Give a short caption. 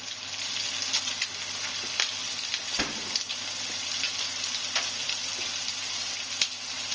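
Bacon and sliced onion sizzling steadily in a non-stick frying pan, with frequent small pops and crackles of hot fat, stirred now and then with a wooden utensil. A steady low hum runs underneath.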